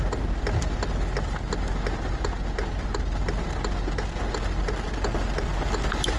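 Heavy rain pattering on a car's roof and windshield, heard from inside the stopped car: a steady hiss of many small drop ticks over a low hum, with one sharper tap about five and a half seconds in.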